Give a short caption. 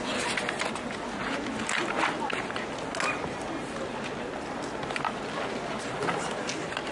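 Classroom background.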